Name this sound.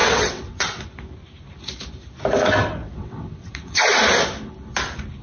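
tape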